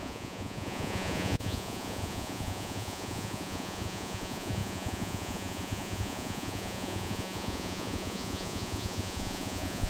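Ramboda Falls rushing over boulders: a steady, dense roar of falling water with no breaks. There is a small jump in level about one and a half seconds in.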